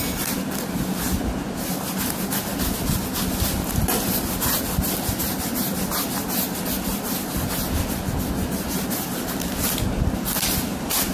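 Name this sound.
eraser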